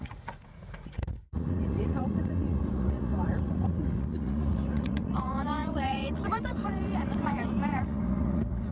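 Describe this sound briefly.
Road noise inside a moving car's cabin.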